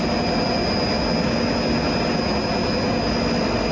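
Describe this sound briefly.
Loud, steady drone of industrial refrigeration machinery running, a low hum with a thin high whine above it and no change in pace.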